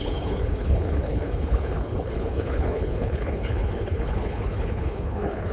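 Radio-controlled model boats running on a pond, a faint steady motor hum under low wind rumble on the microphone.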